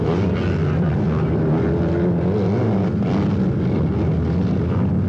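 Engines of several four-stroke sidecar motocross outfits running together under load, a steady drone whose pitch wavers a little as they climb and accelerate.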